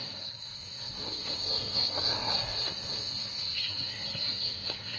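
Insects calling steadily in a high, evenly pulsing buzz, with a soft rustling noise about two seconds in and a single click near the end.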